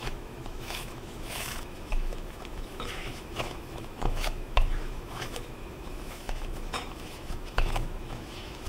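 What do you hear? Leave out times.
Yeast dough being kneaded by hand in a flour-dusted glass bowl: faint, irregular soft slaps, taps and rubbing as the dough is pressed and turned.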